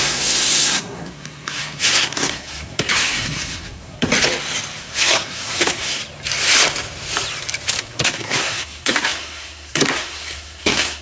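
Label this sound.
concrete mixing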